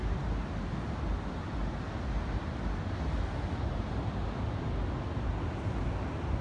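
Steady wind buffeting the microphone, with a low rumble, over the continuous wash of ocean surf.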